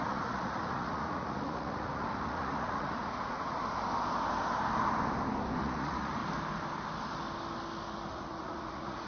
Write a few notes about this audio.
Long fret train passing slowly near the station, cars on the road. Tech Note : Sony PCM-M10 internal microphones.